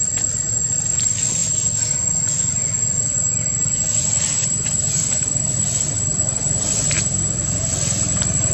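Steady low rumble of a motor vehicle's engine, growing louder near the end, under a continuous high-pitched insect drone.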